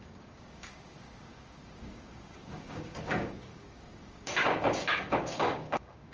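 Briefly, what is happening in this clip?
Cordless drill whirring at high speed as it bores into a pine panel.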